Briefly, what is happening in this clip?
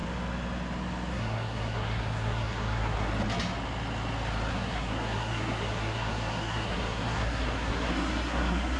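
Mahindra tractor's diesel engine running as it drives and works its front-loader grapple.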